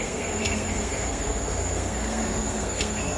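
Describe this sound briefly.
Outdoor garden ambience: a steady high insect drone throughout.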